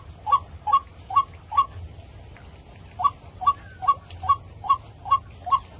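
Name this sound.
waterhen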